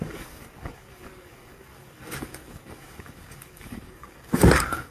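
Soft, smooth suit fabric rustling as a hand grips and bunches it close to the microphone, quiet at first, with one loud, short rustle near the end.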